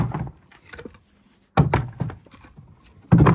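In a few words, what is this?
thuds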